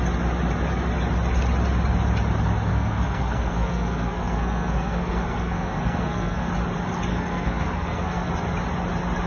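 Steady low hum over a rumbling background, the rumble easing about two and a half seconds in.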